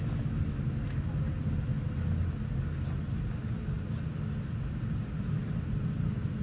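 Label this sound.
airplane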